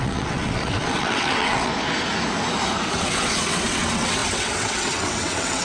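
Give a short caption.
Boeing 737-700 jet on final approach with its two CFM56-7B turbofans running.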